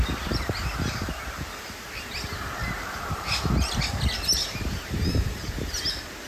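Birds chirping with short, scattered high calls, over irregular low gusts of wind buffeting the microphone.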